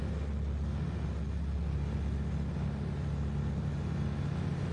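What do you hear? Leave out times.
Motor Falke motor glider's piston engine heard from inside the cockpit.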